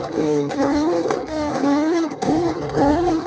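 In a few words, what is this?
car exhaust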